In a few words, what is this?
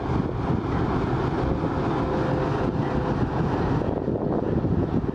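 diesel locomotive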